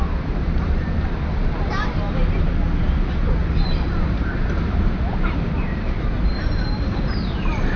四四南村, 信義區, Taipei City - in the Park
4 November 2012, 15:06